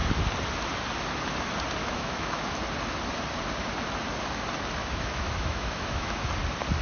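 Steady rain falling, an even soft hiss, with a low rumble of wind on the microphone underneath.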